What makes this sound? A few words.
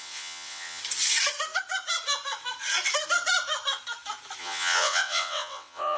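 cat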